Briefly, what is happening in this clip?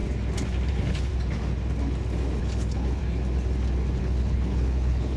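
A diesel passenger train heard from inside the carriage while running: a steady low rumble of engine and wheels on the track, with a few faint clicks.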